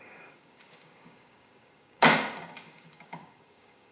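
Snap ring pliers working a spring clip on a steering shaft's rubber boot: a few faint ticks, then a single loud, sharp metallic snap that rings briefly, followed by a smaller click about a second later.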